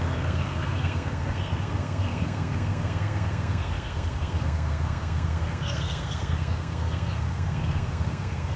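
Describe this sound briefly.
Outdoor ambience.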